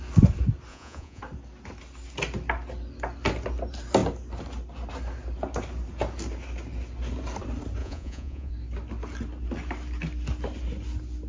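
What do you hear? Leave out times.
Small handling noises in a small room: scattered light clicks and taps of objects being moved.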